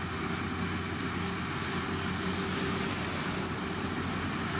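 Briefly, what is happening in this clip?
Diesel engine of heavy road-construction machinery running steadily.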